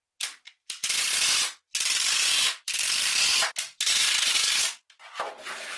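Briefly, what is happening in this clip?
Small magnetic metal balls clicking and clattering against each other as rows of them are snapped into place.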